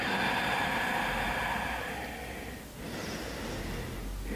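A woman breathing slowly and audibly through the nose: two long breaths with a short gap about three seconds in.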